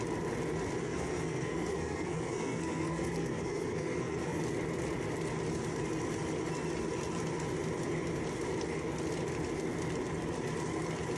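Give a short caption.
Propane chile roaster running with a load of green chiles: a steady rush from the burners and a constant mechanical rattle as the mesh drum turns.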